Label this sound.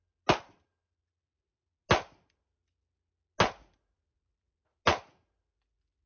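pistol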